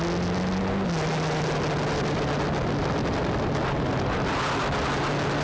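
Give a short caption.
Yamaha MT-09's three-cylinder engine on track, its note falling as the throttle is closed and climbing again under acceleration, with the pitch dropping at gear changes. This falling and climbing happens several times. Wind rush on the bike-mounted microphone runs underneath.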